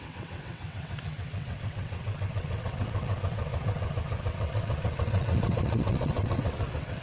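Mercedes E300's 2.0-litre M274 four-cylinder petrol engine idling, heard at the tailpipe as a steady run of low exhaust pulses. It is idling with a misfire, the sign of a dead cylinder: cylinder 1 has no compression.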